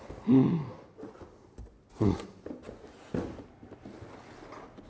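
Cardboard boxes being handled: a few short knocks and scrapes as a boxed camera is lifted out of its shipping carton and set down and turned on a wooden table. The loudest sound, about half a second in, is a short hum from the man.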